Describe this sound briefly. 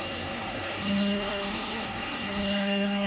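CNC milling machine's end mill cutting 6061-T6 aluminium under flood coolant: a steady machine whine of several fixed tones over an even hiss, with a strong low hum that comes and goes several times as the cut goes on.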